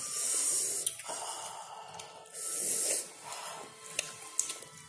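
A man's sharp hissing breaths through the teeth: two long hisses, about a second and just under a second, with small mouth clicks between them. It is a reaction to a very sour mouthful of lemon rujak.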